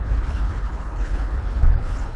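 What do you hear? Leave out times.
Outdoor park ambience: a low wind rumble on the microphone.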